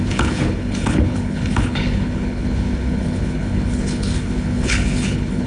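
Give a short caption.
Kitchen knife slicing garlic cloves on a cutting board.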